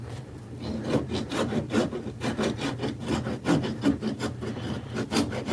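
Small hand saw cutting through the foam and plywood edge of a model railroad layout: a quiet run of short back-and-forth scraping strokes, several a second.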